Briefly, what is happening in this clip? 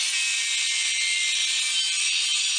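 Angle grinder with a cut-off wheel cutting through the steel end of a 5-gallon air tank.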